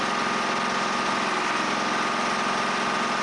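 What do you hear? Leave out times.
Engines of heavy construction machinery running steadily.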